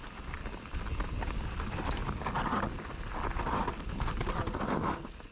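Mountain bike clattering over rough trail at speed: tyres on dirt, and chain and frame rattling in a dense run of small irregular knocks.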